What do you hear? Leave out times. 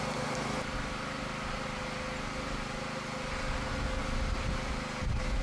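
Pump engine running steadily, pumping water out into the canal.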